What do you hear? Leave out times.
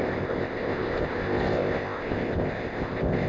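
Wind buffeting a helmet-camera microphone, mixed with the rolling rattle of a Giant Glory downhill mountain bike on a loose dirt trail.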